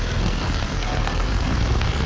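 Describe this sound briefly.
Four heavy gunfire reports in street fighting, each a sudden blast that rolls away in a long echo.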